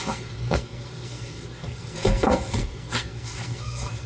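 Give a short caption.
Hands kneading bread dough on a floured silicone mat: soft rubbing and pressing with a few light knocks.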